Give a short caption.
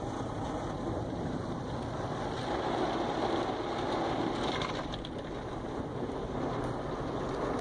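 Automatic car wash's water jets and soapy spray pelting the car, heard from inside the cabin as a steady rain-like rush.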